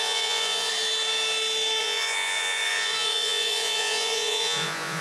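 Cordless compact trim router running with a steady high whine as it cuts an eighth-inch roundover along the edge of a wooden table apron. Near the end the sound changes to a lower, steadier hum.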